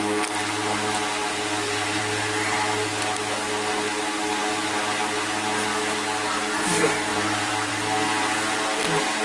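Steady mechanical hum with a constant pitch and evenly spaced overtones, like a running electric motor, with a short knock about six and a half seconds in and a couple of lighter ones near the end.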